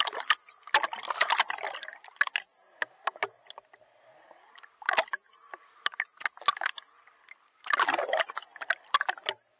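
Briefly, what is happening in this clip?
Water splashing and sloshing close to the microphone in irregular bursts with short quieter gaps, as from a person swimming.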